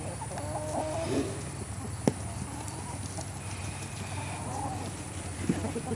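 Chickens in a flock clucking softly, a few short calls here and there, with one sharp click a little over one and a half seconds in.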